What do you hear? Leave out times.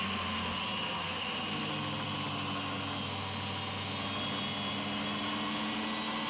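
Two-stroke Vespa scooter engines running loud and steady on a climb, heard from a scooter riding in the group. The engine note shifts up and down in steps a few times, and other scooters' engines waver above it.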